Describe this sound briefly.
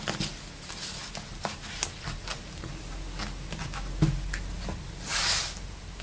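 Tarot cards being swirled face-down on a cloth, gathered, squared into a deck and spread out in a fan.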